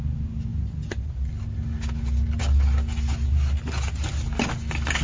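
Handling noise from unboxing wireless earbuds: the plastic charging case and the packaging are handled, with a click about half a second in, then light rustling of cardboard and plastic bags and small clicks, the sharpest one about three-quarters of the way through. A steady low hum runs underneath.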